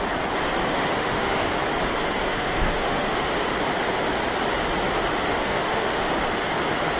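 Steady rushing of shallow river water flowing through a concrete channel, with a brief slosh about two and a half seconds in as a cast net is lifted out of the water.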